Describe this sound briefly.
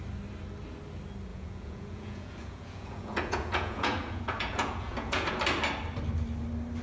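Sharp metallic clicks and knocks of a steel shelter door's slide bolts and latch being worked.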